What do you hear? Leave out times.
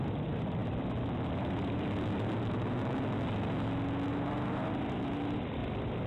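Several motorcycle engines running and revving as a procession of bikes rolls past, pitches rising and falling.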